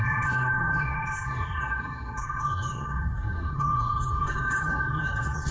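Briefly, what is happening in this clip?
Metal-tube wind chime ringing, its tubes struck at irregular moments so that several clear, sustained tones overlap and die away slowly.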